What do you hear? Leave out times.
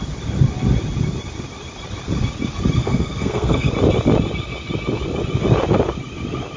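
South Western Railway electric multiple unit running into the platform.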